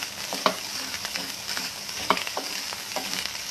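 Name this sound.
frying rice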